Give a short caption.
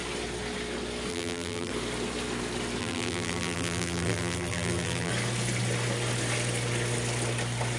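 Water splashing and trickling steadily into an aquaponic fish tank from its return pipe, over a steady low hum.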